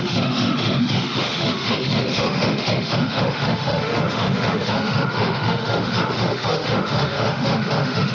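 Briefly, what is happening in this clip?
Large jaw crusher running with its crushing chamber empty.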